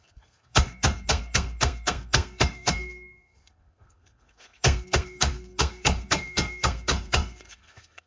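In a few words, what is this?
hammer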